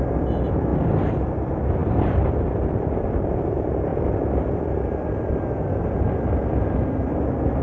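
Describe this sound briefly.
Steady road and engine rumble of traffic close behind a Mercedes-Benz intercity bus running along the road, with a few short hisses over it.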